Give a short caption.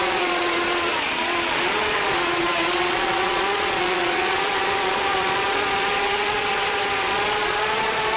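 FPV racing quadcopter's brushless motors and propellers whining, the pitch rising and dipping again and again as the throttle changes.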